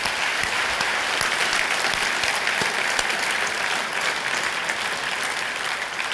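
A large audience applauding steadily, many hands clapping together, slowly fading toward the end.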